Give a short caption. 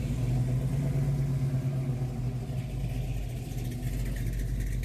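Classic Chevy pickup truck engines running steadily with a low, even drone.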